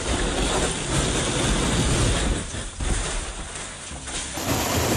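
A large curled slab of snow sliding and scraping off a corrugated metal roof as it is pushed from below with a long-handled tool, a loud continuous rumble.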